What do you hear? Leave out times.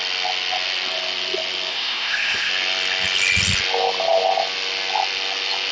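Paramotor engine running steadily at a low, even speed, a small motor buzz with no revving.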